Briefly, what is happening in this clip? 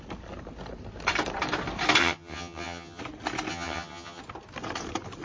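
Charcoal briquettes pouring from a paper bag and clattering into a metal charcoal chimney starter.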